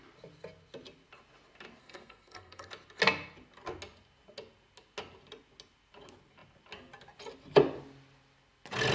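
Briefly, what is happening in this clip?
Scattered knocks and clicks of wood pieces being handled on a bench.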